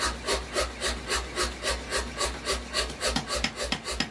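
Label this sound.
power hammer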